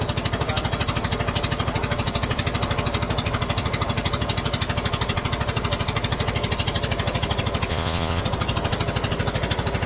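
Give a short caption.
Small wooden outrigger fishing boat's engine running steadily with a rapid, even knock as the boat travels across the water.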